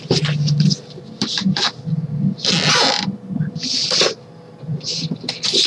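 Quarter-inch double-sided Scor-Tape pulled off its roll and wrapped around chipboard album hinges: several short bursts of tape noise, the longest about two and a half seconds in, with quieter handling rustle between.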